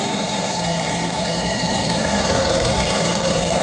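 Cylinder-head resurfacing machine running steadily, its cutter passing over the deck of a warped cylinder head, with a fine fast rhythm under a steady hum. The cutter is still working the last low spots of a head warped by overheating.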